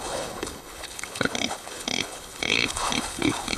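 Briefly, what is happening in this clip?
Pigs grunting close up, a run of short separate grunts several times over.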